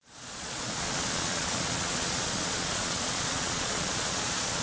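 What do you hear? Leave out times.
Steady rushing of a waterfall, an even hiss of falling water.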